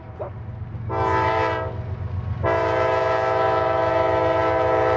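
Freight locomotive air horn sounding for the grade crossing: a short chord blast about a second in, then a long blast from a little before the three-second mark, held to the end. Under it runs the low rumble of the passing freight train.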